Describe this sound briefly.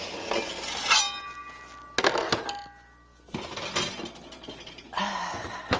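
Metal kitchenware clanking as a pizza goes into the oven: several sharp knocks.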